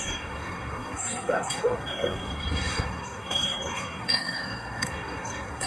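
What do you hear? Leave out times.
Wind chimes ringing softly: scattered high, clear tones, several overlapping, each struck suddenly and ringing on briefly.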